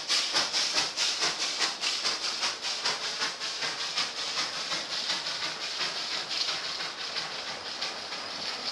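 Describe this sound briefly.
Narrow-gauge steam locomotive Hoya pulling away with its train.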